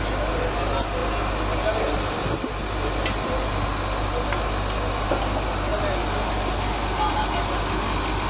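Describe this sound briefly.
Steady low rumble of an idling vehicle engine, with people's voices faintly underneath.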